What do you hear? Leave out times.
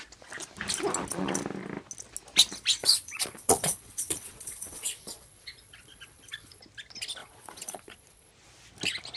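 A small puppy playing with a toy.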